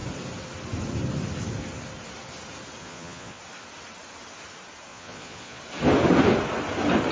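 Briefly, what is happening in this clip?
Heavy rain falling steadily, with thunder.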